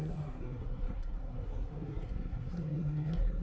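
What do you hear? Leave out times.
Volvo L60H wheel loader's diesel engine working.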